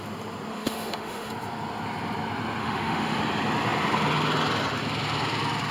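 A car passing by: a rush of road noise that swells to its loudest about three and a half seconds in and then fades, with two short clicks about half a second in.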